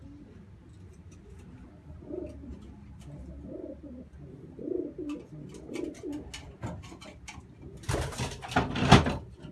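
Racing pigeon hens cooing in the loft, with scattered sharp clicks. A loud flurry of wingbeats about 7.8 to 9.5 seconds in as a hen takes off from the floor.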